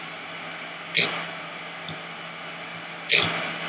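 Computer mouse button clicks: a handful of short, sharp clicks, the two loudest about a second in and a little past three seconds in, with fainter ones between.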